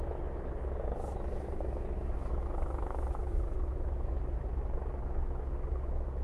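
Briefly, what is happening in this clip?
Sikorsky S-92A helicopter's twin turbines and rotor running steadily as it taxis.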